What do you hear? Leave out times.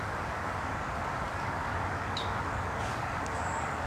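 Steady outdoor background noise.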